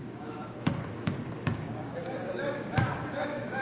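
A basketball bouncing on a hardwood gym floor: three quick bounces about a second in, then another about three seconds in.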